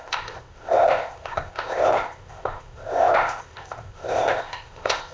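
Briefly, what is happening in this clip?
Scoring stylus drawn down the grooves of a scoring board, scoring a sheet of paper.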